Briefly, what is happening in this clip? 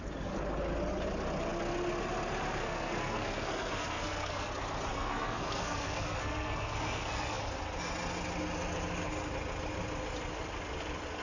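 Tractor diesel engine running under load.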